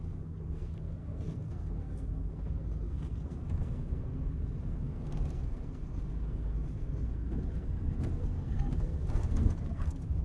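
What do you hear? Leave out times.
Volvo B12R bus's rear-mounted diesel engine running under way as the bus drives, heard from inside the coach, a steady low drone that grows gradually louder.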